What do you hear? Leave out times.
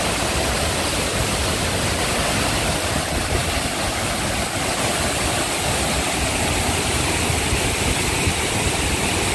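Large waterfall crashing onto rocks: a loud, steady rush of falling water with a deep rumble underneath.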